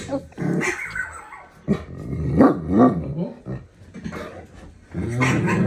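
Dogs barking and growling in several short separate calls, with a longer call near the end.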